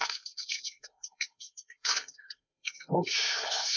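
A Magic: The Gathering booster pack's foil wrapper crinkling and crackling as it is torn open by hand: dense crackling at first, then scattered small clicks, and more crinkling near the end.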